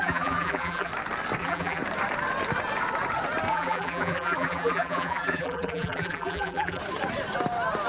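Many overlapping voices, with quick running footsteps on pavement.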